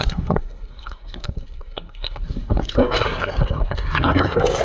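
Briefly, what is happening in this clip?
Sea water sloshing and gurgling around a camera held at and under the surface, heard muffled from underwater, with many scattered clicks and knocks.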